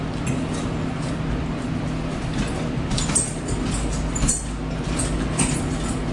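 Eating sounds at the table: chewing of fries and toast with mouth smacks, bunched into a run of short crackly clicks between about two and a half and five and a half seconds in.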